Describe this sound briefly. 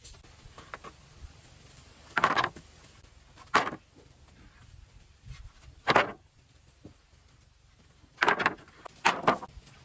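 Wood being worked by hand.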